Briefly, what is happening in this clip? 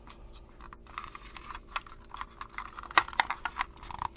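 Plastic housing of a remote-controlled mains socket being handled and pressed back together.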